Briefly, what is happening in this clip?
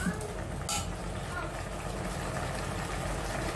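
Spiced cauliflower being stirred with a spatula in a stainless steel saucepan, with repeated knocks and scrapes against the pot.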